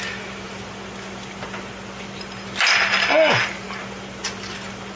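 Small plastic rotary-tool accessory containers clicking and rattling as they are handled, with a sharper click about three seconds in followed by a short hum falling in pitch, over a faint steady hum.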